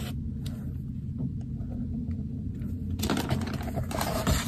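Eraser pencil rubbing lightly on sketchbook paper in faint short strokes, then from about three seconds in the paper page being handled, with louder crinkling and rustling.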